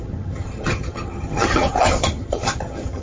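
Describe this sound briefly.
Light handling noises of unpacking: scattered rubbing, scraping and small clicks of packaging being handled, over a steady low hum.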